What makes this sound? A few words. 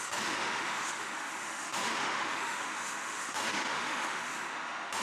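forging hammer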